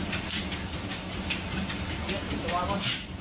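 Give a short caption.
Sledgehammer blows on a set hammer held against a red-hot malleable-iron traction engine clutch lever on an anvil, hot-straightening the bent lever.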